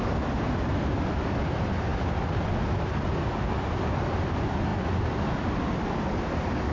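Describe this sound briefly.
Steady rush of falling water in a mountain gorge, a dense even noise.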